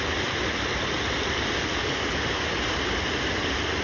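Water rushing steadily through a concrete canal gate.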